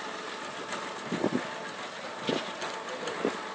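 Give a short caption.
Tractor diesel engine idling steadily, with a few short louder sounds on top.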